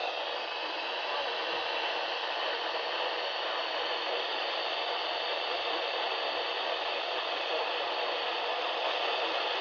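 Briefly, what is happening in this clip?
Midland ER210 weather radio on NOAA weather channel 4 giving out steady hissing static, with no broadcast voice or alert tone coming through.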